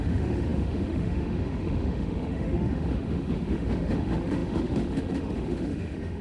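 CSX manifest freight train rolling past, its cars' wheels clattering over the rail joints in a steady rumble, with a few sharper clicks about halfway through.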